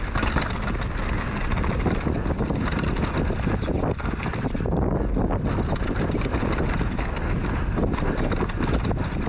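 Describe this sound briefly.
Wind buffeting the microphone while a downhill mountain bike descends a dirt trail at race speed, tyres scrabbling over loose dirt and the bike rattling over bumps with many small knocks.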